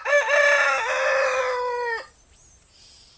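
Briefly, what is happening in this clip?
A string of different animals' calls in short clips, one after another with brief gaps between them.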